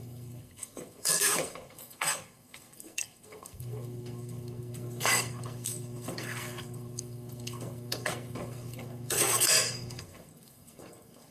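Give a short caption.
A stirring utensil scraping and knocking against a nonstick pan as shredded beef in sauce is mixed, in a handful of separate strokes.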